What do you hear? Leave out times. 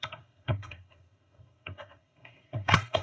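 Irregular clicks, knocks and light scrapes of a server motherboard tray being worked into its metal chassis and a cable connector being fitted.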